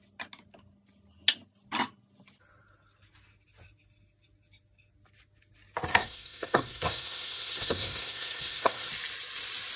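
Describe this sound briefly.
Sliced red onions sizzling in hot vegetable oil in a frying pan, with a wooden spatula tapping and scraping the pan as they are stirred.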